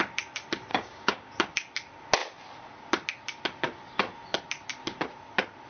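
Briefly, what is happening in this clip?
Body percussion.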